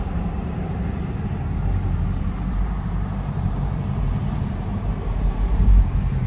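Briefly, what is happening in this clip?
Cars and pickup trucks passing on a street one after another, their tyre noise and engines swelling and fading.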